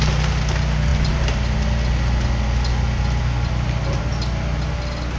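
Excavator diesel engine running steadily, with wood cracking and splintering as the house is torn apart.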